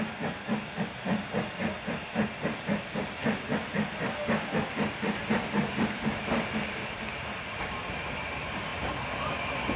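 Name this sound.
steam locomotive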